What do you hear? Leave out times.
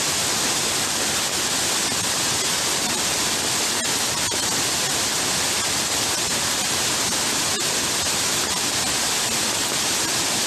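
Heavy downpour and floodwater running over a paved path: a steady, even hiss with no break.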